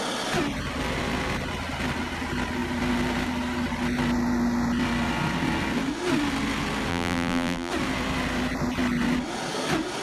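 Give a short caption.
Vitamix blender running continuously, pureeing pineapple rind, orange peel and coffee grounds into a thick sludge.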